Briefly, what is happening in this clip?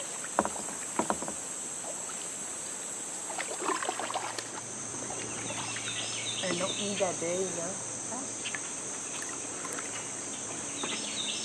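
Kayak paddle blades dipping and pulling through calm water, with light splashes and drips, over a steady high insect buzz.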